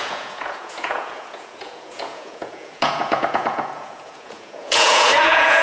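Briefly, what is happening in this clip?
Tornado foosball table in play.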